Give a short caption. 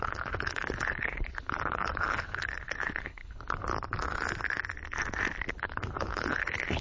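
Close-up ASMR scratching and rubbing on the microphone.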